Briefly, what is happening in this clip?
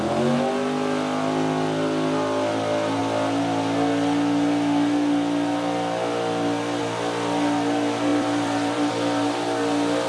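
Pulling pickup trucks at full throttle, each dragging a weight-transfer pulling sled.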